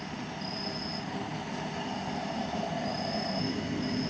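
Stainless steel electric kettle heating water at the point of boiling, a steady hiss and rumble. Short high chirps recur about every second or two behind it.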